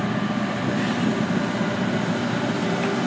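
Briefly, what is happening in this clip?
Loram rail grinder at work: a steady drone from its engines under a rough, even hiss of grinding stones on the rail.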